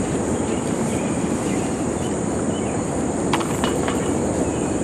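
Steady outdoor background noise with a constant high-pitched drone, and a few short sharp clicks a little past the middle.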